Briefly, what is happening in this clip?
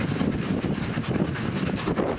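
Peppercorn A1 Pacific steam locomotive 60163 Tornado working hard up a steep bank with a passenger train: a continuous heavy rush of exhaust and running noise from the engine and its carriages.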